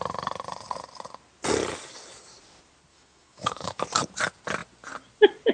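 A man's voice imitating a tiger: a rough growl lasting about a second and a half, then a second short growl. After a pause come a run of quick clicks and a few short vocal cries that slide up and down in pitch.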